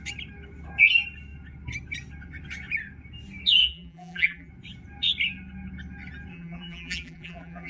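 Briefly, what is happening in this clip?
Bulbuls calling.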